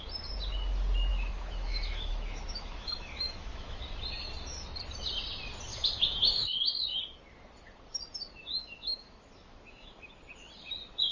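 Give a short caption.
Several small birds chirping and singing in quick, overlapping phrases.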